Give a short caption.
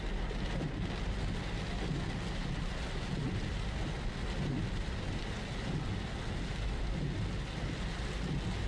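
Heavy monsoon-style downpour.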